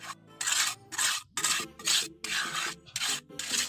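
Steel trowel scraping and smoothing wet cement mortar in a wooden mould, a series of short strokes about two a second, as the top of a concrete interlock tile is levelled off.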